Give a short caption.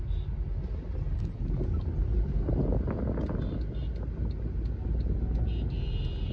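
Car engine and road rumble heard from inside the cabin in slow traffic.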